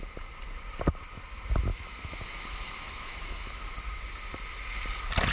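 Small waves breaking and washing up on a sandy beach, a steady surf hiss, with wind buffeting the microphone.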